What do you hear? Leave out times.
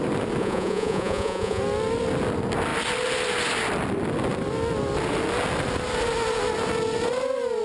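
Electric motors and propellers of a small FPV aircraft, heard from the onboard camera: a steady whine whose pitch wavers and glides up and down with the throttle, over air rushing past the microphone.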